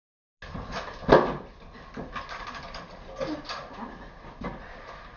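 About a second of dead silence, then room sound with one sharp knock about one and a half seconds in, the loudest thing, and lighter knocks and clatter after it.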